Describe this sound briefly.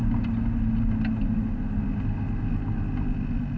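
A Neon race car's four-cylinder engine heard from inside the cabin, pulling hard on a hillclimb run.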